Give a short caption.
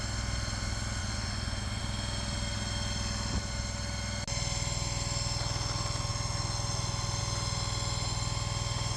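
Engine of a Mule shed-moving machine running steadily.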